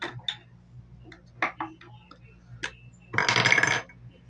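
Small hard clicks and taps of makeup containers and tools being handled, then a loud clatter lasting about half a second near the end.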